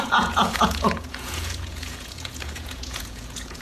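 A person laughing in a quick run of short bursts, about four a second, for the first second or so.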